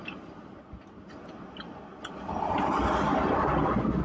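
A passing car outside, heard from inside a parked car: a swell of road noise that builds about two and a half seconds in and fades near the end. Faint chewing clicks come before it.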